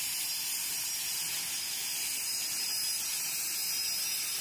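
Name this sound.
steam locomotive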